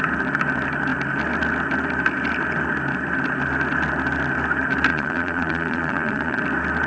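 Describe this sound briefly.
Wheels of a dog-pulled rig rolling on a tarmac path with a steady whir.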